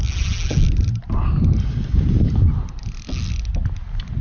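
Spinning reel (Okuma JAW 30) clicking and whirring under load as a hooked trevally pulls against it.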